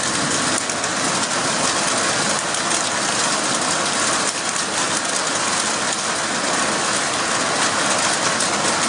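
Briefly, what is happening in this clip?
Heavy storm downpour pelting the roof overhead in a steady, loud, dense patter.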